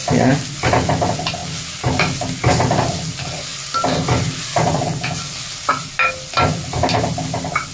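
Mushrooms, garlic and ginger being stirred and sautéed in oil in an earthenware clay pot (palayok): a utensil scrapes and knocks against the pot in irregular strokes over a steady sizzle.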